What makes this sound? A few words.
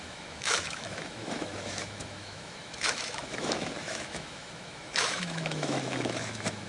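splash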